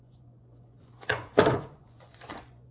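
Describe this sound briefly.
Plastic Lego pieces being handled and pressed together: scattered light clicks and knocks.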